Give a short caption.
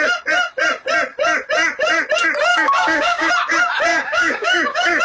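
Loud, helpless laughter.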